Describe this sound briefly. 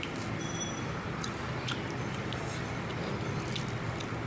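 Soft eating sounds: fingers mixing rice by hand on a ceramic plate and light chewing, with a few sharp clicks.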